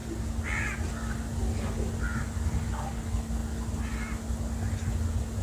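Several short bird calls, faint and spaced out, over a steady low hum and background rumble.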